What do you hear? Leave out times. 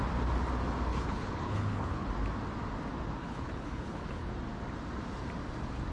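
Road traffic noise.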